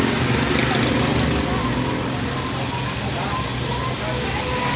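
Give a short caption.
Truck engine idling steadily, heard from inside the cab.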